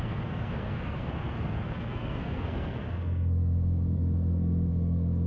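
Rushing airflow and engine noise of a light aircraft in flight, cut off about halfway through. It gives way to a Beechcraft Bonanza's piston engine turning over at low power on the landing rollout: a steady low hum with the propeller spinning.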